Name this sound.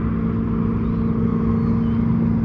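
engine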